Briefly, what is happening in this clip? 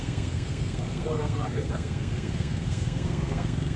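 Deep, steady bass from the subwoofer stacks of a Tanpa Batas Audio 'sound horeg' system during a sound check, with men talking close by.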